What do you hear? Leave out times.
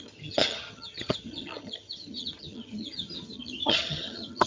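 Chickens calling.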